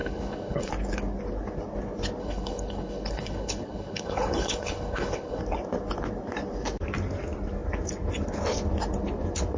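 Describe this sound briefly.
Close-up sounds of a man eating rice and curry with his hand: chewing, wet lip-smacking and mouth clicks, with fingers working the food on the plate.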